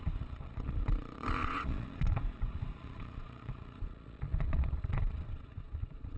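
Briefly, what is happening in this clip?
ATV engine running under load, rising in revs several times as it is ridden fast over rough ground, with heavy wind buffeting on the microphone and clattering over the bumps.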